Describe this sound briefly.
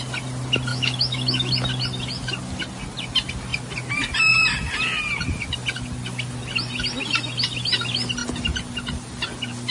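Birds chirping in quick series of short calls throughout.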